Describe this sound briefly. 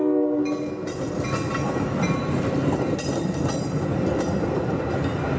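Passenger train passing close by: a loud, steady rush of wheels on rail with the low steady drone of the locomotive.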